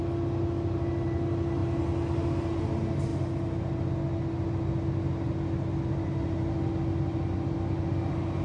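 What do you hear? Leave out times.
Heavy tractor-trailer's diesel engine running steadily, heard from inside the cab with road noise: a steady drone with a constant hum.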